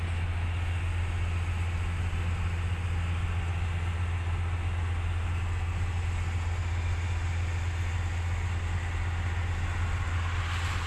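Inside a moving bus: a steady, loud low drone of engine and road noise. A brief rise in hiss comes near the end.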